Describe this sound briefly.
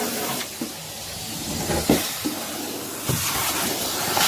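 Numatic Henry vacuum cleaner running: a steady rushing hiss over a low hum, broken by frequent sharp clicks and knocks as the nozzle works the wooden floor and picks up bits of debris.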